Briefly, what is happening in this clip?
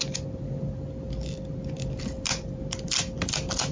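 Fingers and fingernails clicking and tapping on a tempered-glass screen protector and its plastic alignment frame, with two stretches of rustling as plastic film or a sticker is peeled.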